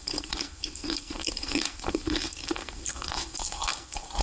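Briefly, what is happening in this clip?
Magnum Ruby ice cream bar's pink ruby-chocolate shell cracking as it is bitten and chewed.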